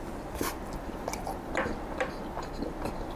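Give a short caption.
Close-miked chewing of fried tofu and rice vermicelli, soft and wet, with scattered sharp mouth clicks; two louder clicks come a little past the two-thirds mark.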